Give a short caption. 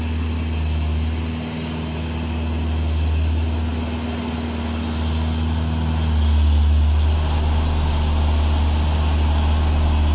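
Case double-drum road roller's diesel engine running steadily as the machine works over loose fill soil.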